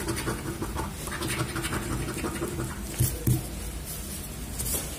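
A coin scraping the coating off a paper scratch card, faint and continuous, with two soft knocks a little past the middle.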